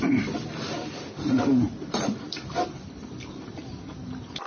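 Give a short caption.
People eating spicy instant noodles close to the microphone: irregular chewing and mouth noises, with a few sharp utensil clicks against the plate.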